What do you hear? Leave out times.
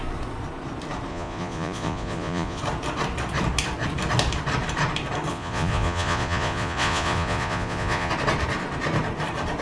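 A Stanley knife blade scraping leftover silicone sealant off ceramic wall tiles in many short, rapid scratchy strokes.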